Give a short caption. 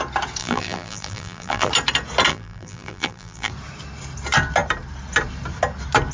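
Irregular metallic clicks, taps and scrapes as a metal transmission dipstick tube is worked back and forth past the exhaust headers and frame.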